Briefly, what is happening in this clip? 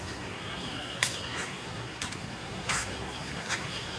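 Outdoor ambience: a steady background hiss with scattered short bird chirps and calls.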